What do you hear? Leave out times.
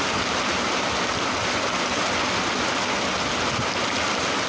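Steady rain falling, an even hiss of drops that does not change.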